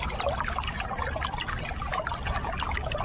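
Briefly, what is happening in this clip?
A thin stream of water pouring and splashing steadily onto plastic toy vehicles, washing mud off them.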